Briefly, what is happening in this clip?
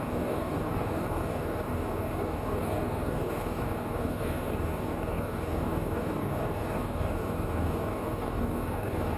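Diamond DA40CS light aircraft in flight, heard from inside the cockpit: its four-cylinder Lycoming engine and constant-speed propeller running steadily at cruise-climb power.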